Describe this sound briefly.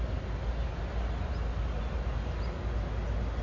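Steady low outdoor background rumble with an even hiss and no distinct events.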